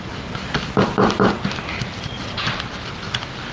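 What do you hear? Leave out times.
Small spatula stirring a thick bleach cream in a plastic bowl, scraping and tapping against the bowl's side.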